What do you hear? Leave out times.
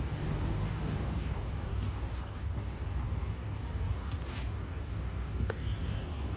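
Gas wok burner running with a steady low rumble under a steel wok of boiling liquid. Now and then metal ladles clink sharply against the wok.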